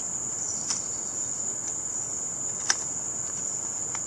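A steady high-pitched insect chorus of crickets, with three sharp clicks of a folding camp chair's aluminium poles being pushed into their plastic hub, about one, three and four seconds in, the one at three seconds the loudest.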